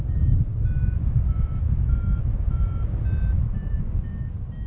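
Flight variometer beeping in short tones, two to three a second, the pitch dipping and then climbing again; steady beeping like this signals that the glider is climbing in lift. Wind rushes loudly over the microphone underneath.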